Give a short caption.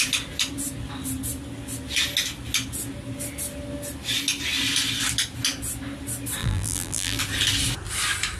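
Small Arduino robot car's plastic-geared DC motors whirring in short spurts as it drives and turns. Its loose chassis and wheels rattle and click on a tiled floor, with many sharp knocks.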